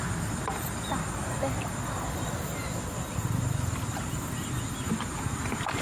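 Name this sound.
wading water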